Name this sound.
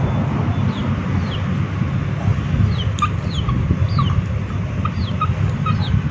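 chicken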